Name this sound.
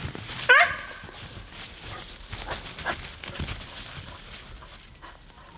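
dog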